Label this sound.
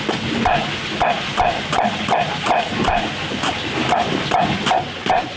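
knife chopping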